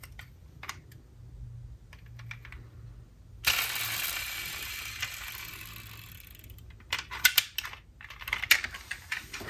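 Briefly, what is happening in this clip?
Die-cast metal model cars being handled: clusters of small clicks and metallic taps as the doors are worked and the cars are moved in and out of the box.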